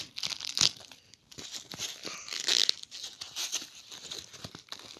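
Plastic packaging wrap being torn open and crinkled by hand, in short irregular rips and rustles.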